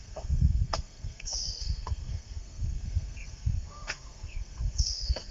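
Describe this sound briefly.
Birds calling.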